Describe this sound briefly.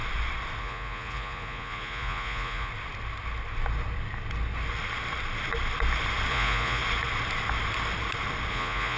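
Wind rushing over a helmet-mounted camera's microphone, with tyre rumble, as a mountain bike rolls fast down a paved road. A few sharp knocks from the bike jolting over bumps.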